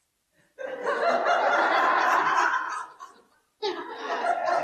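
Congregation laughing in two waves, the first starting about half a second in and lasting some two seconds, the second rising near the end.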